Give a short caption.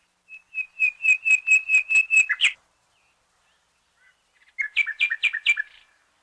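A small songbird singing two short phrases of quick, high repeated chirps.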